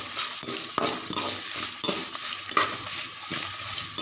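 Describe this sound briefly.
Slotted steel spoon scraping and knocking against a steel pot, irregularly, while stirring dried red chillies and whole spices (pepper, cumin, fennel) as they dry-roast, over a steady sizzling hiss.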